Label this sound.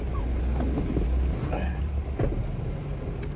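car door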